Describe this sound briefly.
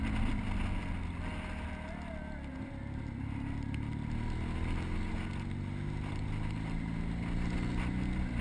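Motorcycle engine running at motorway speed, heard from a helmet-mounted camera, with steady wind and road noise over it; the engine pitch rises and falls a little.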